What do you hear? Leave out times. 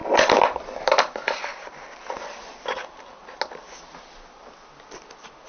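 Small plastic toy figures being handled on a tabletop.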